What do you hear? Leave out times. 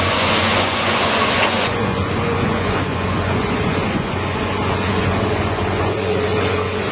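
Heavy diesel engines running steadily, an excavator's among them.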